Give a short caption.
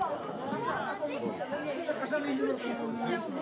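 Several people talking over one another, indistinct chatter of voices that never stops.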